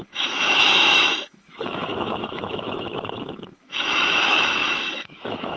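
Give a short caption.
A diver breathing steadily through a demand breathing apparatus, picked up on the diver's communications.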